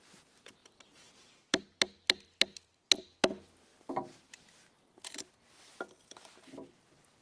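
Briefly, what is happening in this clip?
A wooden baton strikes the spine of a Victorinox Huntsman Swiss Army knife blade to split a hazel log. The sharp knocks ring.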